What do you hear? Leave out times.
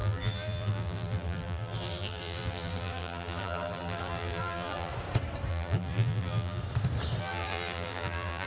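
Live game sound of a basketball being dribbled on a hardwood court, with indistinct shouts from players and onlookers echoing around a large hall.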